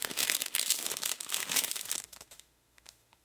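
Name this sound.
foil bag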